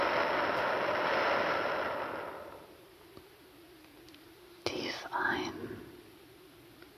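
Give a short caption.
A woman breathing slowly and deeply close to a sensitive ASMR microphone.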